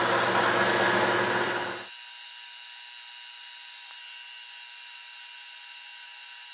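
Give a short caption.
Metal lathe running steadily while a boring bar takes the final finishing pass inside the bore of a coupler held in a four-jaw chuck.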